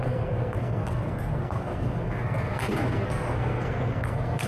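Table tennis rally: the ball clicking sharply off the rackets and the table, about two hits a second, over a steady low hum.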